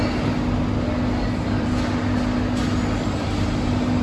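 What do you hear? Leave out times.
A steady mechanical hum with a constant low tone over an even noise, unchanging throughout.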